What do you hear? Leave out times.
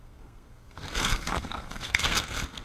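Rustling, scraping and crackling from a crashed camera quadcopter being picked up out of long grass: the grass and the plastic frame rub against the onboard camera's microphone.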